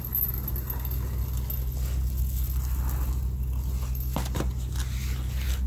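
A manual wheelchair rolling up on a concrete patio: faint rolling and handling noise over a steady low hum, with one sharp click about four seconds in and another near the end.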